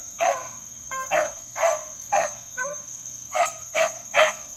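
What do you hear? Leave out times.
A pack of rabbit dogs with young puppies among them, barking and baying over and over as they run a rabbit.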